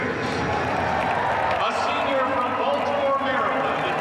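A public-address announcer's amplified voice in a large arena, speaking over the steady noise of a big crowd.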